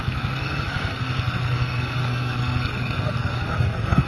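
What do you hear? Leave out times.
Jet ski engine running, its pitch stepping up and down as the throttle changes, over a rush of wind and water.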